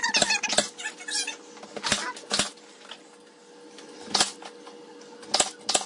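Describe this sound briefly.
Nail gun firing into wall trim.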